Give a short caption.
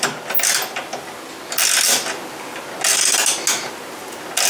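Ratchet wrench clicking in short bursts as it loosens a rear-hatch gas-strut mounting bolt, in several separate strokes.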